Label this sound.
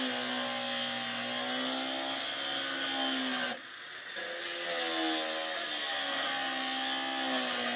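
angle grinder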